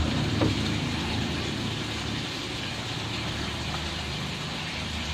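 Water splashing and bubbling in a fiberglass tank as spawning mats tied to a PVC pipe are lowered into it, with a steady low hum underneath.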